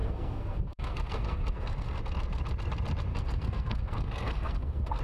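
Catamaran's engine running at a steady low drone while the anchor is raised, with a fast run of clicks over it. The sound cuts out for a moment about a second in.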